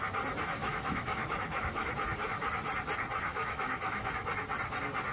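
A person imitating a steam locomotive's chugging with the mouth, a fast, steady rhythm of breathy puffs like a train chuffing.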